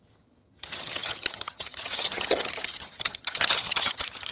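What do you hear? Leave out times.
Thin plastic shopping bag and cellophane packaging crinkling as hands pull goods out of the bag. It comes in bursts.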